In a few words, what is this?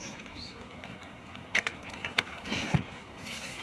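bird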